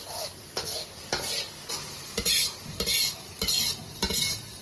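Metal ladle scraping and knocking against a stainless steel wok about twice a second, scooping out freshly fried soybean paste.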